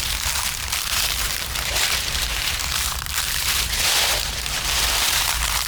river Drava paths, Melje - autumn carpet
dry poplar leaves, steps